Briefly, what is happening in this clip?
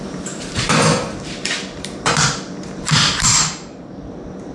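Sharp metallic clicks from a Ruger 10/22's bolt and trigger being worked by hand, the rifle freshly fitted with a BX trigger: about a dozen separate clicks at irregular intervals, some in quick pairs.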